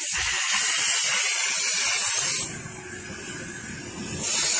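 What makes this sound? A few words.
steam cleaner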